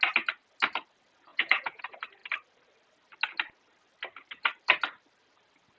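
Typing on a computer keyboard: quick runs of keystrokes in short bursts with pauses between them, stopping about four and a half seconds in.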